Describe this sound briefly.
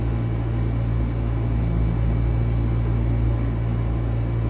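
A steady low mechanical hum, like a household appliance running.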